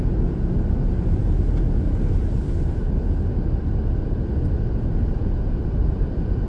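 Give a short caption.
Steady low rumble of a car driving on a snow-packed road, engine and tyre noise heard from inside the cabin.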